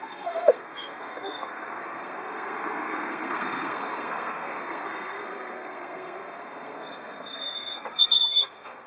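Dog whining softly on and off, with one short, louder cry about half a second in. A cluster of brief, sharp, high sounds comes near the end.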